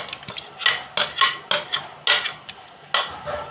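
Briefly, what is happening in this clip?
Spatula clicking and scraping against a glass mixing bowl as thick fudge mixture is scraped out into a parchment-lined pan: irregular sharp taps, with parchment paper rustling.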